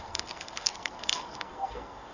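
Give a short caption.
Dried palm leaflets crackling and rustling as they are handled and woven by hand, in scattered sharp ticks and crinkles. Faint bird chirps come through now and then.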